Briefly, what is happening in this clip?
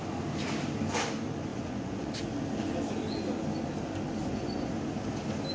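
Jalebis frying in a large wok of hot oil: a steady sizzle and rumble.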